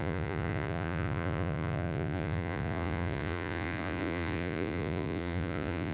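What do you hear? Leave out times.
Steady low engine rumble of road traffic.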